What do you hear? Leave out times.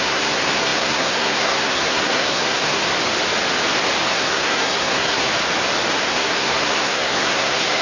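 Small waterfall dropping over rocks into a pool: a steady, even rush of falling water.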